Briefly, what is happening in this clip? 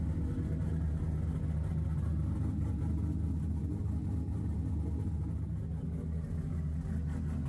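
Turbocharged 5.3-litre LS V8 starting: a few clicks.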